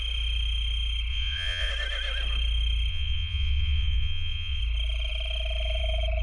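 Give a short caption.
Wild mustang horses whinnying.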